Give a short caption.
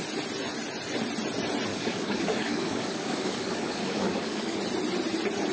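Flash-flood water rushing through a street.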